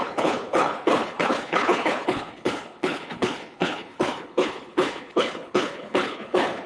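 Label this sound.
clacking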